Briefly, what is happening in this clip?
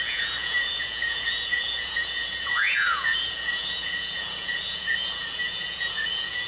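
Rainforest ambience.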